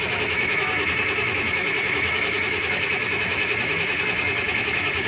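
Starter motor cranking a Detroit Diesel Series 60 marine diesel with starting disabled, so the engine turns over without firing to circulate oil before the first real start. A steady, loud whining churn that cuts off suddenly at the very end.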